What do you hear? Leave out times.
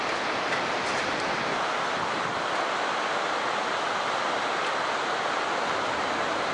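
Fast-flowing river rushing steadily, a continuous even roar with no separate events.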